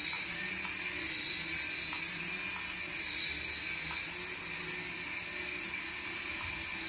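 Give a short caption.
Small electric motors and spinning rotors of a toy coaxial RC helicopter whining at a high pitch.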